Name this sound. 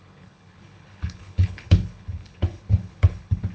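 dough patting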